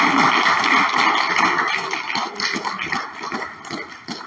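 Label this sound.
applause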